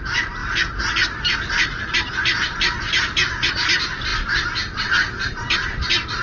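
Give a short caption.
Guinea fowl chattering.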